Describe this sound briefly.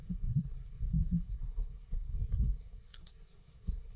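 Insects calling.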